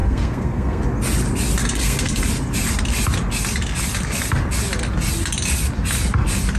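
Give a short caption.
Rust-Oleum camo aerosol spray paint can hissing in many short repeated bursts as a base coat is sprayed on, with a few sharp clicks in between.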